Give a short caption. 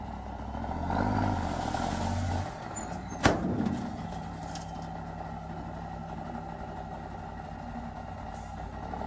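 Heavy-equipment diesel engine running steadily and rising under load again and again.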